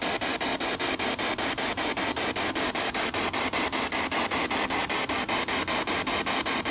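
Spirit box sweeping through radio stations: a steady hiss of static chopped by brief dropouts about six times a second.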